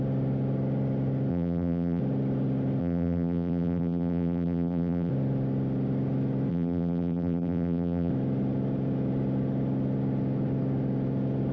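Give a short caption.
Steady drone of a Beechcraft Bonanza's piston engine and propeller in the cockpit at climb power, holding an even pitch while the aircraft climbs.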